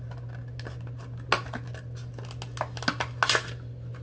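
Cardboard and plastic eyelash packaging being handled and opened: a loud sharp click about one and a half seconds in, then a run of clicks and crinkles near the end, over a steady low hum.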